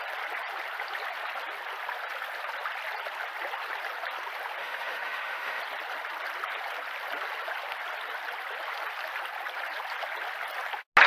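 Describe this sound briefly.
Shallow stream running over stones and gravel, a steady rushing water noise.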